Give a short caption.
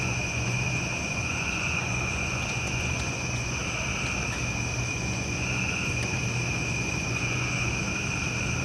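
Chorus of insects, crickets among them, trilling steadily.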